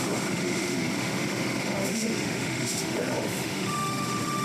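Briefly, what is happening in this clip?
Car wash machinery running with a steady noise and a thin high whine.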